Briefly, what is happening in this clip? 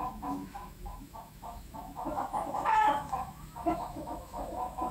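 Chickens clucking.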